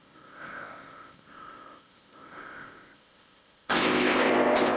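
A few faint breaths, then about four seconds in a single loud gunshot fired at a deer, its report trailing off over the next second.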